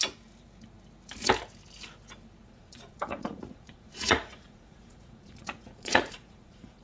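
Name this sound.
vegetable peeler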